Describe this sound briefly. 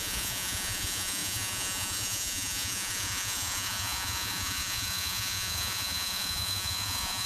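Double-stack intermodal well cars rolling slowly past on steel wheels, a low rumble under high, steady wheel squeal.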